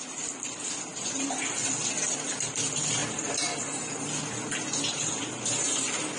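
Milk boiling and frothing in an aluminium pot, being boiled down for payesh before the rice goes in: a steady bubbling hiss, with a few clinks of a metal ladle against the pot, the sharpest about three and a half seconds in.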